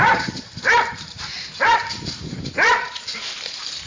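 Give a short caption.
A dog barking.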